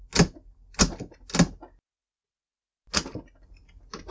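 Bolt of a Thompson Center Compass bolt-action rifle being worked by its new extended handle: three sharp clicks about half a second apart, then after a break another click and a few faint ticks.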